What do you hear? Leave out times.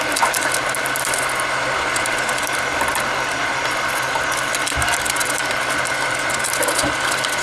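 Scissors cutting black chart paper: irregular small snips and crisp paper clicks over a steady background hiss with a faint high hum.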